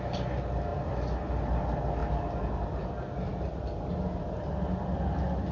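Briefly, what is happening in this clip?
Bachmann OO gauge Class 66 model locomotive running along the layout's track, a steady low rumble with a faint hum.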